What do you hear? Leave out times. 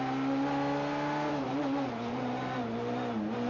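Peugeot 206 S1600 rally car's 1.6-litre four-cylinder engine at stage pace, heard from inside the cabin. It revs high and falls away over and over, with several sudden drops in pitch where the sequential gearbox shifts, as the car accelerates and brakes down through the gears into bends.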